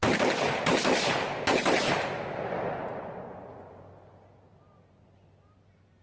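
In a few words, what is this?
rifle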